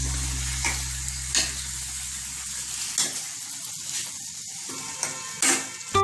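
Metal spatula stirring and scraping vegetables frying in a steel kadai, with a light sizzle and several sharp clinks of the spatula on the pan, the loudest near the end. A low hum fades out about two and a half seconds in.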